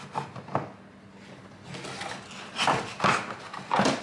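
Cardboard packaging being handled and lifted out of a coffee maker's box: a few light knocks early on, then louder scraping and knocking about three seconds in.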